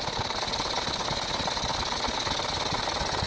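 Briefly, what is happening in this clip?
An electric bench grinder's motor spinning a belt-driven single-cylinder engine over at about 1000 RPM, unfired, with its head off and a ringless piston.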